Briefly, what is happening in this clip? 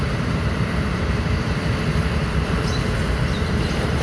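Steady low outdoor rumble with a faint constant hum in it.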